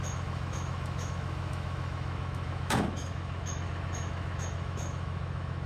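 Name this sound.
car engine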